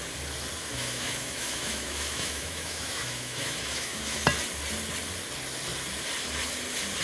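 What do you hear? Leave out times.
Chopped onion and celery sizzling in olive oil in a pot while a wooden spoon stirs and scrapes them, softening without browning.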